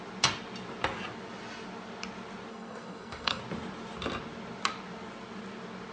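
Light clicks and taps of a metal layout rule and square being set down and shifted on a wooden board and tabletop, about six in all, the sharpest about half a second in, over a faint steady hum.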